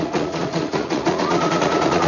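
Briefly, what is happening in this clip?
CNY E900 portable computerized embroidery machine stitching a test design, its needle going in a rapid, steady rhythm as the hoop shifts.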